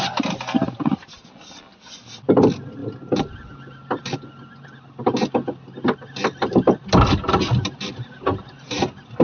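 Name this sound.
fishing reel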